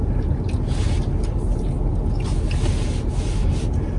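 Steady low rumble heard inside a car's cabin, with a few faint scattered clicks and rustles of food being handled in a paper takeout box.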